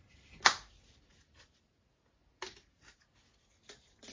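A plastic spice shaker being shaken over a pan of chicken: one sharp click, two fainter clicks later, then a soft, scratchy rattle of seasoning near the end.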